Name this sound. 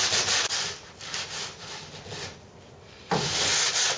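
sandpaper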